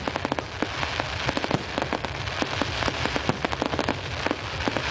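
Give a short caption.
Fireworks display: a dense, continuous crackling and popping from many bursting shells and crackling stars, at a steady loud level.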